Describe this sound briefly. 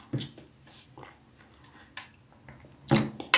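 A fork clinking and scraping on a plate in scattered short knocks.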